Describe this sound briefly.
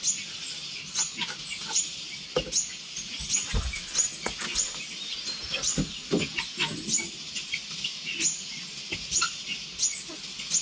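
Forest ambience: a steady high insect hiss.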